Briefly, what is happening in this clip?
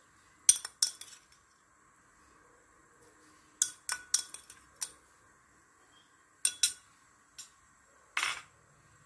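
Metal spoon clinking against a glass bowl and a stainless steel pot as sliced mushrooms are scooped out and dropped into the pot. The clinks come in several short, sharp clusters.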